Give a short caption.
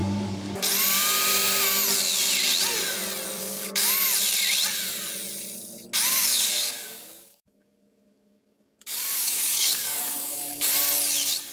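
Handheld power drill run in five short bursts, its motor whine rising as it spins up and falling away as the trigger is released.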